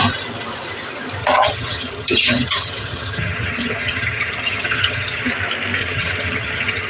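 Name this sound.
frying food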